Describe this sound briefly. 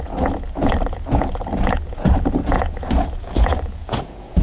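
Boots climbing wooden stairs under a load of firewood.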